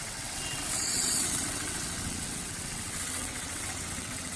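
Steady low rumble of outdoor background noise, with a brief hiss about a second in.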